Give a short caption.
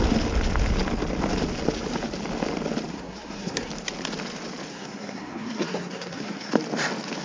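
Mountain bike tyres rolling fast over a dirt and leaf-litter trail, a steady crunching rattle of the bike over the rough ground.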